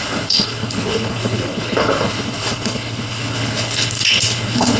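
A metal ladle stirring thick simmering karhi in a wok, with sharp clinks against the pan about half a second in and again about four seconds in, over a faint bubbling.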